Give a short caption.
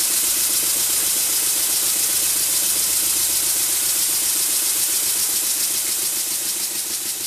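Blackgates Twin model steam engine, a twin oscillating-cylinder engine, running with a steady hiss of exhaust and fine rapid pulsing.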